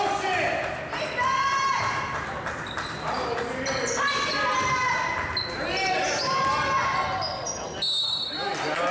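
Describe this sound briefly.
Basketball dribbling and sneakers squeaking on a hardwood gym floor during play. There are many short squeaks that rise and fall in pitch, with thuds of the ball, echoing in a large gym.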